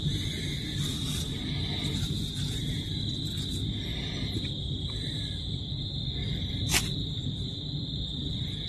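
Steady high-pitched insect chorus, unbroken and even, over a faint low rumble, with a single sharp click about six and a half seconds in.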